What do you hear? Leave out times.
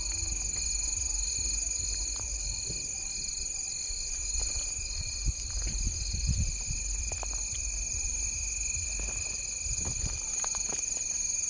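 A night chorus of crickets: several steady high trills at different pitches, one of them pulsing in a quick even rhythm, over a low rumble on the microphone.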